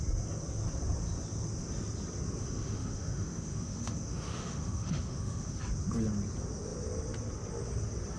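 Insects droning in a steady, high-pitched chorus over a low rumble of wind on the microphone, with a few faint clicks near the middle.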